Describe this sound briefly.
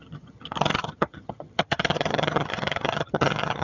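A brass fitting being spun by hand onto the threaded end of a jointer cutter-head shaft, metal threads rasping, to press a ball bearing onto the shaft.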